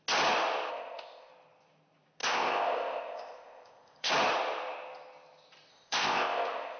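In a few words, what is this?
pistol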